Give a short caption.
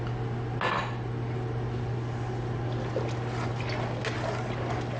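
Cornstarch dissolved in milk being poured from a cup into a pot of milk near the boil.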